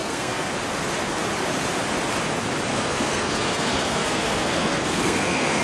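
Steady rushing roar of monsoon rain and a waterfall pouring in rainforest, with faint high chirps over it in the second half.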